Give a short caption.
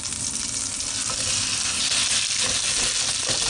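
Slices of beef sizzling as they go into melted butter and oil in a stainless steel frying pan.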